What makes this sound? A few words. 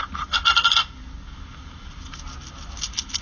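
clicks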